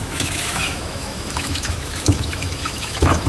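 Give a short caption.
Hands washing peeled onions, pineapple pieces and carrots in a metal basin of water: splashing, trickling and dripping.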